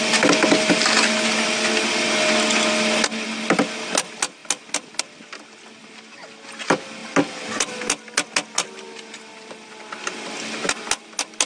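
Pneumatic coil nailer shooting nails through wood siding in quick runs of sharp shots, five to seven in each run with short pauses between. Before the shots there is a steady hum with a knock or two.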